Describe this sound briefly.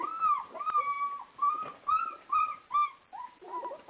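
A litter of two-week-old German shepherd puppies whimpering and squeaking as they nurse.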